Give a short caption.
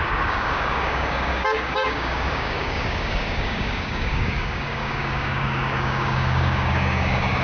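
A line of cars passing on a wet road: steady tyre noise and engine hum.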